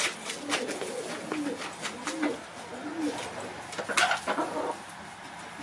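Leghorn and Welsummer bantam hens clucking softly in short, low, bending murmurs, with scattered sharp clicks. One louder call comes about four seconds in.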